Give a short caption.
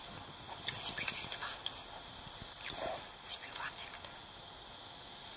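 Two people whispering to each other in hushed voices.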